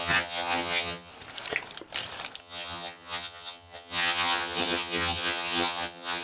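Baking paper crinkling and rustling as hands fold and roll it around a bacon-wrapped meat roll, with a louder stretch of crackling about three and a half seconds in.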